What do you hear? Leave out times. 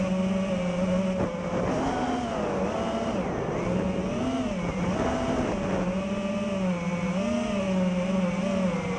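FPV quadcopter's electric motors and propellers whining as it flies.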